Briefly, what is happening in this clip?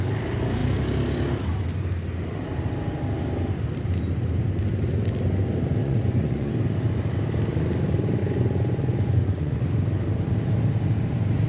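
Motorcycle engine running as it rides slowly.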